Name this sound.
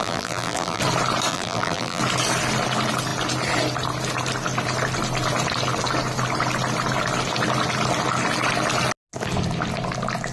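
boiling curry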